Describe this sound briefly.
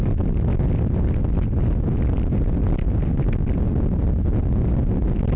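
Wind buffeting the built-in microphone of a camera on a moving motorcycle at road speed: a loud, steady rumble that covers everything else.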